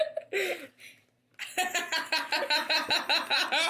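Laughter: a brief voiced sound, then from about a second and a half in a run of quick, high-pitched ha-ha pulses, about seven a second.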